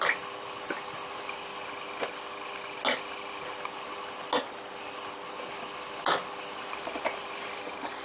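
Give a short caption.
Plastic squeeze bottle squirting oil onto the bearings inside an open transfer case: about eight short, sharp squirts and clicks at irregular intervals, over a faint steady hum.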